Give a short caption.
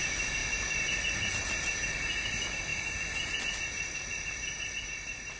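A faint, steady chorus of chirping insects.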